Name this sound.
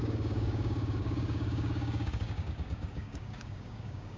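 vehicle engine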